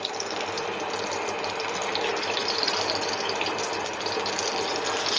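Chicken shami kababs frying in hot ghee on a tawa: a steady, dense sizzle of fine crackles.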